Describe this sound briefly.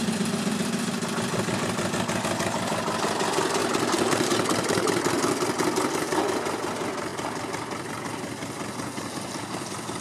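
Turner Yeoman of England tractor's four-stroke V4 diesel engine running.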